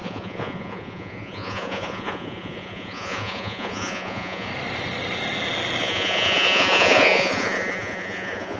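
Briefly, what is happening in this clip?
Brushless Traxxas Slash 4x4 RC truck with a Castle 1415 motor making fast pass-bys: a high electric motor whine with tyre noise that swells and drops in pitch as it goes by. There are three loud passes.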